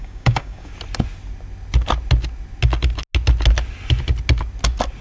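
Typing on a computer keyboard: a username and password being keyed in as irregular runs of sharp key clicks.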